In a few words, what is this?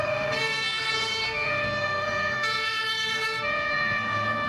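siren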